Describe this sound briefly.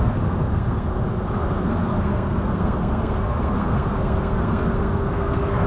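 Wind buffeting an action camera's microphone on a moving e-bike.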